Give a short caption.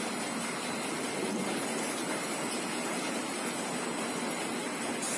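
Envelope folder gluer running steadily: an even mechanical hiss with a thin steady whine over it.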